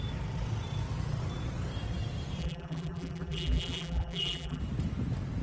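Street traffic rumbling steadily, with two short vehicle horn toots about halfway through.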